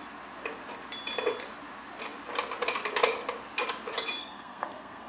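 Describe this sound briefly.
Hard plastic and metal clicks and knocks from a soldering station and its solder-spool holder being handled and set down on a workbench mat.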